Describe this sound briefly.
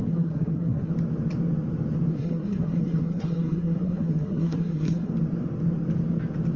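A steady low hum, with scattered light clicks and taps from the small screws and plastic parts of a GEPRC CineLog35 drone's frame and prop guards being handled by hand during repair.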